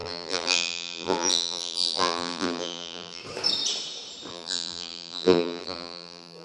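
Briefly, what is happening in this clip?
Badminton rally.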